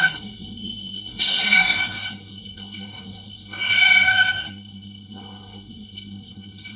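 Domestic cat meowing three times, each meow about a second long and about two seconds apart, over a steady low hum.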